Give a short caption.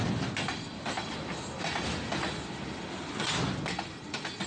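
Freight train of covered hopper wagons rolling slowly past at close range: a steady wheel rumble with many irregular sharp clicks and knocks from the wheels on the rails.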